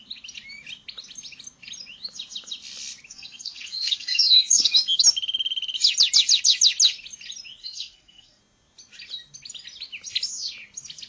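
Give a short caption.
European goldfinch × red siskin hybrid singing: long phrases of rapid twittering notes and fast trills, four phrases with short pauses between them.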